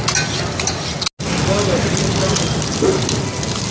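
Burger patty and sausage sizzling steadily in oil on a steel flat-top griddle, with a few sharp clicks of a metal spatula against the steel near the start. The sound cuts out for an instant about a second in, then the sizzle resumes.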